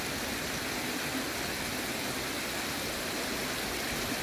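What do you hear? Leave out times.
Steady rush of a shallow urban stream flowing over rocks and a low weir.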